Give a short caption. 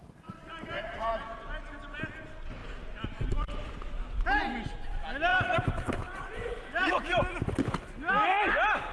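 Football match sound: players' calls and a few ball kicks.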